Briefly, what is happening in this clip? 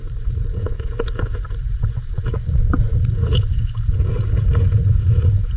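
Muffled sound of shallow reef seawater heard through a camera held in the water: a steady low rumble of moving water with many faint scattered clicks and crackles.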